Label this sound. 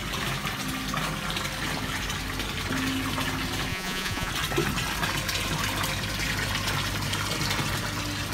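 water spout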